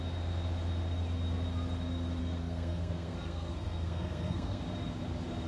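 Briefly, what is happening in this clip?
A steady low machine hum with several steady tones over it and a thin high whine, plus a few faint short chirps.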